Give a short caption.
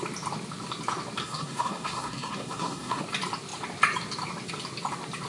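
Cairn terrier puppy lapping water from a stainless steel bowl.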